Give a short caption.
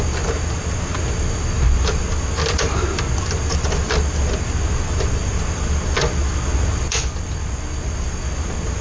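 Plastic monitor bezel being fitted over an LCD panel: scattered light clicks and taps as it is pressed into place along its edges.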